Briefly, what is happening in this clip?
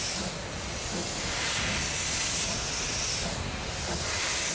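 A narrow-gauge 1922 Vulcan 2-4-0 steam tank locomotive pulls a train away under a steady low rumble.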